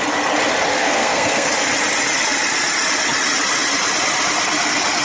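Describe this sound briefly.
A steady engine-like running noise under a strong, even hiss, with no sudden events.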